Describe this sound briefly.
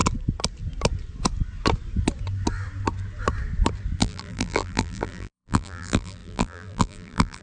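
Knife chopping on a cutting board.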